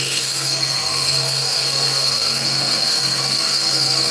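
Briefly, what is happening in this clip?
Woodworking power tool running steadily.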